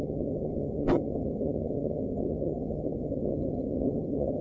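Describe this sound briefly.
The Bloop, NOAA's 1997 underwater hydrophone recording.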